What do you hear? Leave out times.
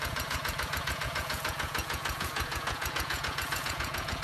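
Hinota HG Gold 155 DI walking tractor's single-cylinder diesel engine chugging steadily under load while pulling a plough through soil.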